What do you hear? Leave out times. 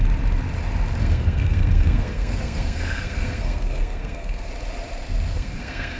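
Wind rushing over a body-mounted camera's microphone in wingsuit and parachute flight: a steady low rumble that swells and fades in gusts.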